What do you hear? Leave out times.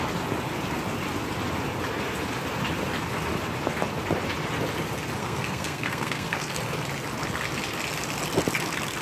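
Steady rain falling on wet pavement and puddles.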